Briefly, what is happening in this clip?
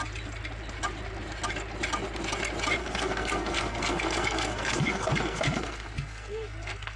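Water poured into the priming inlet of an old Kirloskar diesel water pump, splashing and gurgling as the pump is primed before starting.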